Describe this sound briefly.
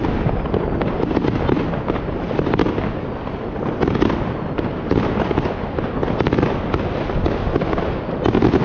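Fireworks going off without a break: a dense din of bangs and crackling.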